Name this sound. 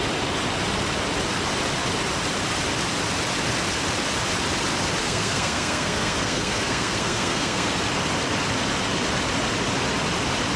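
river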